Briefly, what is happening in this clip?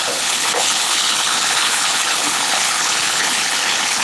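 Beef burger patties sizzling steadily on the hot grill grate of a Ninja Foodi Smart XL Pro indoor grill as they are turned.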